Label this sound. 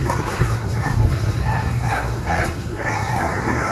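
puppy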